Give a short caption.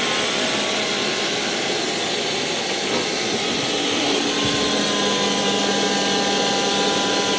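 Vacuum cleaner running steadily with a continuous motor whine.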